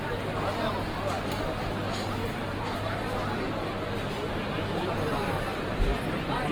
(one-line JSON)
{"title": "Marid, Plaza San Miguel - Mercado de San Miguel", "date": "2014-11-29 15:56:00", "description": "(binaural) Entering and walking around the San Miguel market. the hall is packed. people getting their tapas, paellas, calamari sandwiches, sweets, coffees, wines, whatsoever and dining at the tables, talking, having good time.", "latitude": "40.42", "longitude": "-3.71", "altitude": "663", "timezone": "Europe/Madrid"}